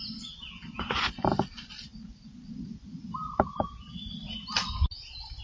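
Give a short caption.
Several birds calling with many short whistled chirps over a low steady background noise.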